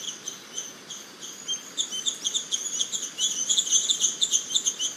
Iracambi - the pond
recorded at Iracambi, a NGO dedicated to protect and grow the Atlantic Forest
Muriaé - MG, Brazil, January 2017